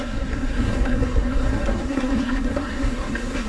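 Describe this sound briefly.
Trek Roscoe 8 hardtail mountain bike riding down a dry, rocky dirt trail. Tyres rumble over the dirt and wind buffets the mic, under a steady whirring buzz from the bike, with short rattles and knocks as it goes over rocks.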